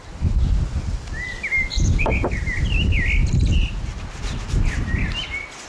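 Small birds chirping in short, swooping notes over loud, low rumbling that comes in gusts and fades toward the end.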